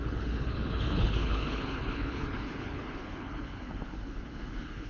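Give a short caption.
A car passes on the street.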